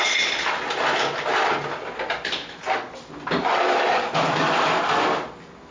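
Ice cubes tipped from a plastic ice cube tray clattering into a glass mixing bowl, in several rushes, the longest about midway through, to make an ice water bath.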